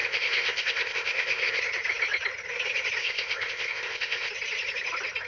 Lacara, Sithonia, Griechenland - Night frogs
night frogs in a pond directly on the sea